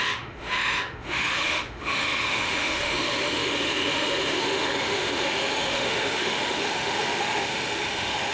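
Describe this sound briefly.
Can of expanding spray foam insulation being discharged through an ATV tire's valve stem: a few short spurts.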